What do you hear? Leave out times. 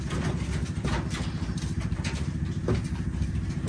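A motor or engine running steadily with a low, fast, even pulse, and a couple of light knocks over it.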